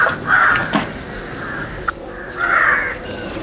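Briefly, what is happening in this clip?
Crows cawing, several hoarse caws with a pause between them, over a few sharp clicks.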